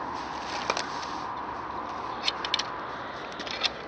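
Sharp clicks and small rattles from a spinning reel and rod being handled while a light float rod is rigged, several close together in the second half. Under them runs a steady hum of traffic from a nearby highway.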